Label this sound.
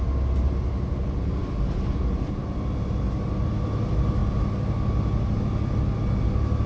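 bus engine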